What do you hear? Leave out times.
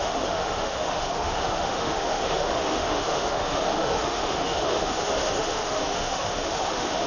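A railway train running on the rails, a steady rolling noise with no break.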